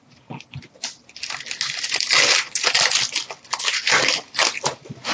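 Wrapper of a 2016-17 Upper Deck SP Authentic hockey card pack being torn open and crinkled by hand: irregular crackling that starts about one and a half seconds in.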